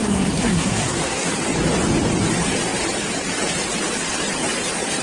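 Heavy rain and fast-flowing floodwater making a steady rushing noise, with louder low swells in the first couple of seconds.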